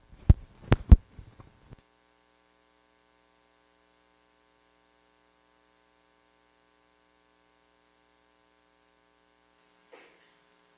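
A few loud knocks and thumps on a microphone being handled in the first two seconds. Then a steady electrical hum from the sound system, with a brief faint noise near the end.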